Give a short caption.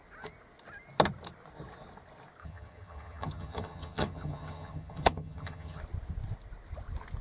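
Mourning dove cooing over the lapping of water against a kayak, with a few sharp knocks of paddle or hands against the boat.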